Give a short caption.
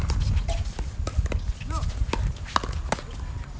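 Pickleball rally: hard plastic paddles hitting a plastic pickleball, sharp pocks at irregular intervals, with voices murmuring in the background.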